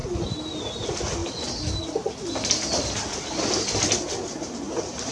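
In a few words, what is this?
pigeon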